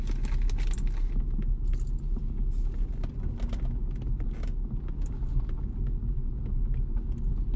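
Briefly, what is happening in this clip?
Car driving slowly on a gravel road, heard from inside the cabin: a steady low rumble of engine and tyres.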